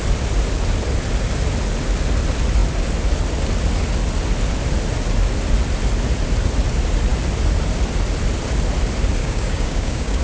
Nordhafen, Wedding, Berlin - river Panke weir
artificial waterfall at a weir of river Panke creates a deep drone
(SD702, DPA4060)